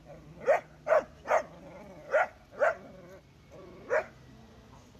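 A dog barking: six sharp barks in about three and a half seconds, the last one after a short pause.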